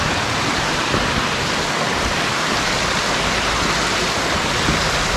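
Creek water rushing below a footbridge: a steady, even rush with no breaks.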